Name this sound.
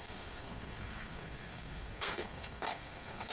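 wood stove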